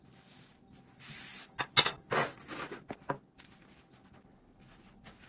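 Thin phyllo dough rustling and crinkling in a handful of short, sharp bursts, about a third of the way in, as it is pushed together along a thin rolling pin and slid off into a baking tray for burma baklava.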